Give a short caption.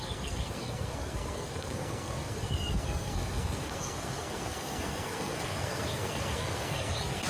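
Steady rushing outdoor ambience with a few faint bird chirps.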